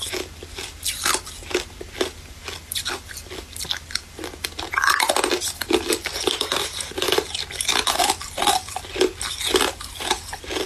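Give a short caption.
Close-miked biting and crunching on paw-shaped frozen ice treats: a brittle crack at each bite.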